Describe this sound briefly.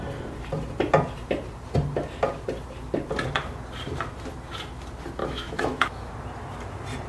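Hand tools and small metal hardware clicking and clinking against aluminium parts of an oil cooler door assembly on a workbench.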